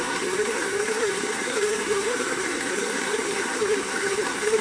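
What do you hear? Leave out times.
Film projector running: a steady mechanical whir and hum with a couple of fixed pitches, unbroken across the picture's scene changes.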